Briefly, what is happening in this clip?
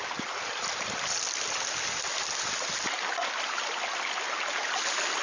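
Steady rush of a stream flowing over rocks, with a few faint clicks and short bursts of hiss.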